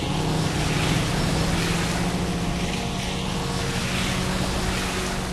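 Jeep Gladiator driving through a shallow creek, its tyres throwing up a loud, continuous rushing splash of water over the engine running.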